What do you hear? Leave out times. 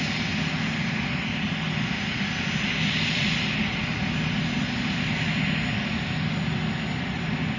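Dassault Falcon 8X business jet taxiing, its three turbofan engines running at low taxi power: a steady jet hiss and whine over a low hum.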